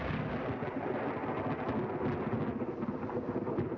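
Thunderous rumble of a large multiple-charge ammonium nitrate blast in an open-pit copper mine. The loud roar holds steady, with a dense crackle through it.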